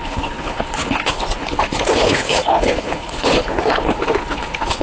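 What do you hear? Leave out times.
A person eating soft, saucy pieces of offal from a spicy broth, with wet chewing and slurping mouth sounds in irregular bursts. A faint steady high tone hums beneath.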